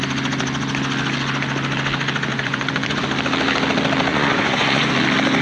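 Sightseeing helicopter running steadily: the rotor's fast, even chop over the engine's low hum. It grows a little louder about three and a half seconds in.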